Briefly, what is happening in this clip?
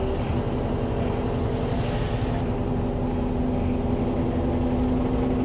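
SOR NB12 city bus with an Iveco Tector diesel engine and ZF 6AP1200B automatic gearbox, heard from inside the passenger cabin while driving.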